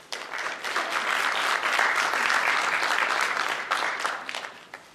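Audience applauding: the clapping rises quickly just after the start, holds steady through the middle and dies away near the end.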